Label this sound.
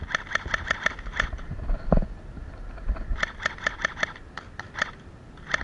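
airsoft pistol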